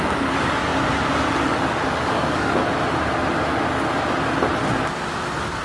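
Steady deck noise of a ship under way: a machinery hum with wind and rushing water, and two faint knocks near the middle. The level drops a little about five seconds in.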